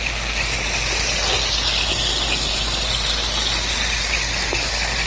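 Rolled strips of beef and prosciutto sizzling steadily as they pan-sear in hot oil, with a single light tap about four and a half seconds in.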